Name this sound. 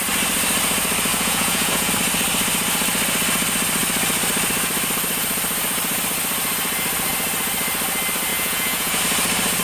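band saw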